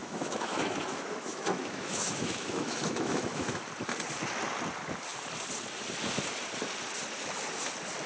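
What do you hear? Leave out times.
Wind buffeting the microphone over choppy river water, with waves splashing and slapping against a boat.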